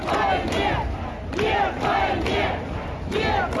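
A crowd of protesters chanting "Нет войне!" ("No to war!") in Russian, the slogan shouted again and again in short, loud phrases over the hubbub of many voices.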